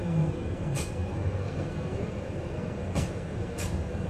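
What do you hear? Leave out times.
Cabin noise on the upper deck of an MCV-bodied Volvo BZL battery-electric double-decker bus drawing up at a stop.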